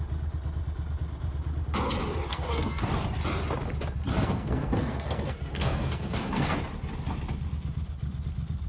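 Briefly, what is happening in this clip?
Motorcycle engine running with a low, steady rumble.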